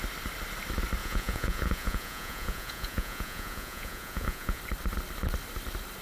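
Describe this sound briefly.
Mountain bike rolling fast down a rough dirt trail, the bike and camera rattling and knocking over bumps and roots. The ride is peppered with sharper jolts.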